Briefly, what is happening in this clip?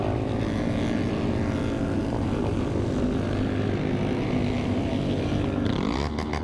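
Many motorcycle engines running together as a big group rides at city speed, mixed with wind and road noise.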